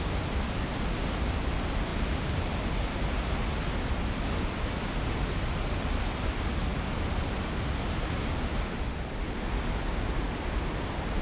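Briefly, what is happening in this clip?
River rapids of the St. Louis River rushing over rock ledges below the Thompson Dam: a loud, steady rush of whitewater.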